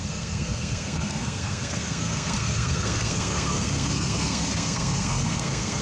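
Steady low rumble with an even hiss of outdoor background noise, a little louder from about two and a half seconds in, with a couple of faint clicks.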